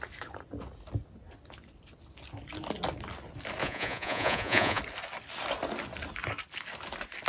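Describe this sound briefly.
A dog crunching and chewing small hard baked cookie bites eaten from a gloved hand, with a foil-lined plastic snack bag crinkling as it is handled.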